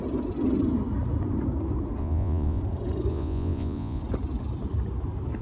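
Outdoor ambience: a fluctuating low rumble of wind on the microphone under a steady high hiss of insects, with a few faint clicks.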